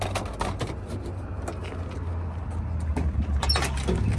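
School bus engine running with a low drone that rises in pitch near the end as the bus accelerates. Scattered light clicks and knocks sound over it.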